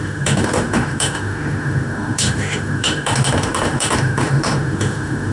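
A metal spoon stirring milky instant coffee in a glass mug, clinking irregularly against the glass. The clinks start about half a second in and stop about four and a half seconds in.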